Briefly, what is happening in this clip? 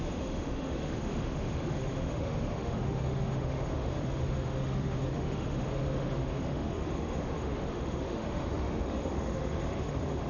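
Loud, steady din of a ship's engine room: machinery running together, with a few steady whines over the roar.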